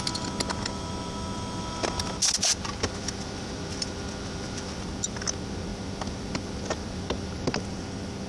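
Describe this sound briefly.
A vertical milling machine is stopped while the tube in its vise is moved, giving scattered clicks and knocks of metal being handled.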